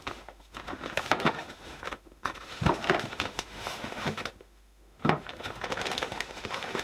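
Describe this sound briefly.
Plastic bag of resin model parts crinkling and rustling in irregular bursts as it is opened and rummaged through.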